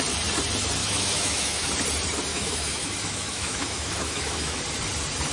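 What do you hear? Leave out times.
Automatic hinge assembly machine running: a steady hiss of compressed air from its pneumatic cylinders over the low hum of its vibratory bowl feeders.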